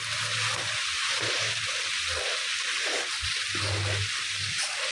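Continuous crackling rustle of dry cut grass and stalks, trodden and brushed underfoot by someone walking through them.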